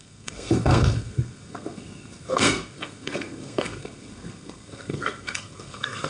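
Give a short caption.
Cardboard boxes and paper being handled during unpacking.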